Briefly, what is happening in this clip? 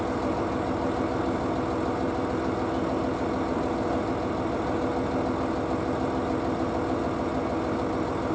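Diesel railcar engine idling steadily: a constant low hum and rumble that holds the same level throughout.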